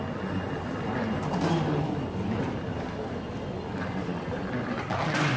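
Steady mechanical rumble of an airport moving walkway, with people's voices in a busy terminal around it and a brief louder noise near the end.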